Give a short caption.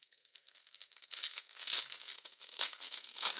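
Baseball card pack's foil wrapper being torn open and crinkled.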